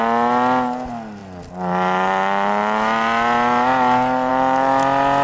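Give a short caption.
Nissan 370Z's 3.7-litre V6 engine. It holds steady revs.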